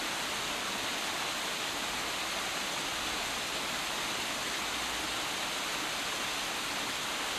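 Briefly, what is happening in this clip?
Water spilling down a small rock waterfall, making a steady, even splashing rush that does not change.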